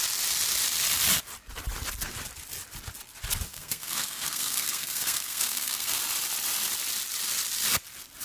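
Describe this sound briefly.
Dry foam massage sponges squeezed and rubbed close to the microphone: a continuous scratchy, crackly rustle with a few soft thumps of handling and short pauses between squeezes.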